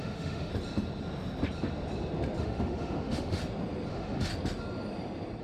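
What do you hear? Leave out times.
A narrow-gauge steam train's carriages roll past close by, with wheel clatter and steady squealing.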